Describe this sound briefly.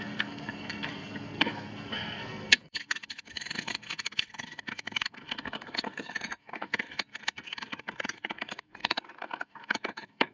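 Light metallic clicking and rattling of a stainless-steel turning block and its bolts being held and fastened down onto a sailboat's cap rail, over a steady low hum.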